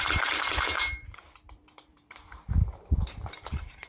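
Rapid string of .22 LR shots from an AR short-barreled rifle running a CMMG .22 conversion kit with a Franklin Armory binary trigger, lasting about a second. A few softer knocks and clicks follow near the end.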